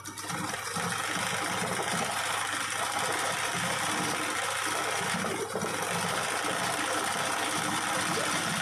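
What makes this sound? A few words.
machine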